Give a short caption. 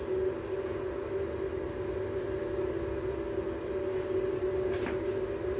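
Electric arc welding on steel reinforcing bar: the arc crackling and buzzing steadily without a break, with a few sharper pops from spatter.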